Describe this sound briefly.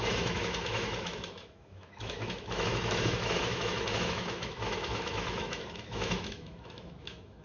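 A sewing machine stitches in runs.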